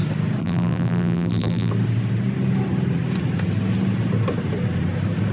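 A steady low hum with a few faint, sharp metal clicks from a wrench working the mounting bolts of a truck engine's air compressor.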